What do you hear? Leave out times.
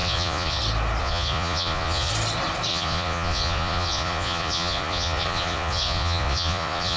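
Barn swallows chirping: a fast, continuous run of short high twitters at a nest, over a steady low hum.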